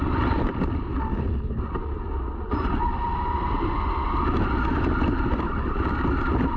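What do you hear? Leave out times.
RC monster truck's motor and drivetrain whining steadily while its knobby tyres rumble over asphalt and dry grass, heard from on board the truck.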